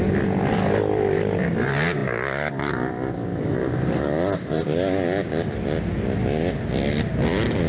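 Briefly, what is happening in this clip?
Several youth ATV engines revving, their pitches rising and falling and overlapping as the quads ride through a muddy race section.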